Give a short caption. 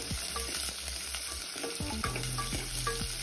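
Shallots and garlic cloves sizzling in hot oil with tempered mustard and cumin seeds in an aluminium pot, with frequent sharp crackles and pops. A ladle stirs them in the pot.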